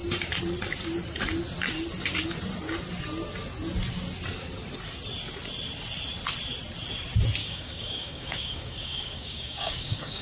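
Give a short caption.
Insects drone steadily in a high pitch.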